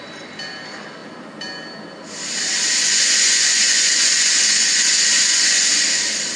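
Sound-decoder steam effect from an HO scale model steam locomotive standing still: a loud hiss of steam being let off swells in about two seconds in, holds, and fades out near the end. Before it, faint ticks come about once a second.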